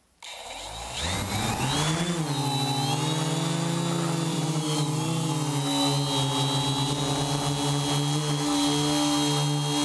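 Quadcopter's electric motors and propellers spinning up from rest about half a second in, rising sharply in pitch. The drone takes off with a few wobbles in pitch, then settles into a loud, steady hum in flight, heard close from the camera on board.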